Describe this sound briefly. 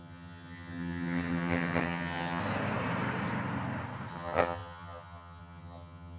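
Manual iron and stirrup bender folding a tab on a steel flat bar.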